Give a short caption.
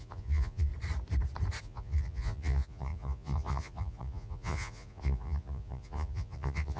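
A pen writing on lined paper, heard close up: a dense run of short scratching strokes and light taps as the tip meets and leaves the page.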